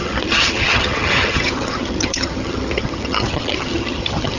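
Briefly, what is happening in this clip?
Point tabby cat biting and chewing at the edge of a stack of VHS tapes: faint, irregular clicks and crunches.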